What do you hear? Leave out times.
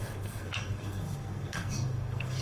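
Rolling pin working semolina dough on a stone surface.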